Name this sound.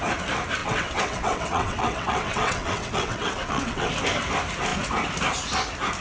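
dog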